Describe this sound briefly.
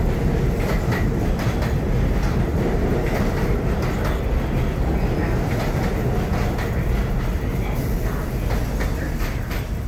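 R68 subway train pulling out and running past, its wheels clattering over the rail joints as it gathers speed.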